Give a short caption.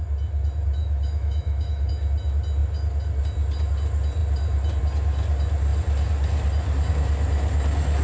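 Level crossing bells ringing as a diesel-hauled grain train approaches.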